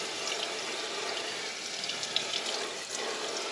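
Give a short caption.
Kitchen faucet's pull-down spray head running steadily, its spray of water hitting a mesh air-conditioner filter and splashing into a stainless steel sink.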